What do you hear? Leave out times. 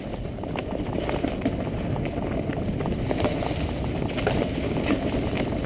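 Mountain bike descending a rough dirt trail at speed: tyres rolling over packed earth, leaves and stones under a steady rumble, with frequent short knocks and rattles as the bike hits bumps.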